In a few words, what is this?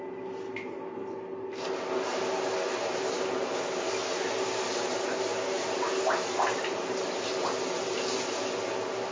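shower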